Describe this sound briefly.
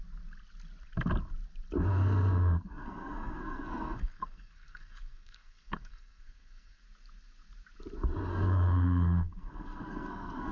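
Scuba diver breathing through a regulator underwater.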